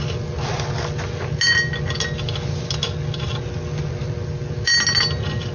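Stainless steel bolts and washers clinking against the brass cover plate of a water meter as they are set into its screw holes: two sharp, ringing metallic clinks, about one and a half seconds in and again about four and a half seconds in, with a few lighter taps between.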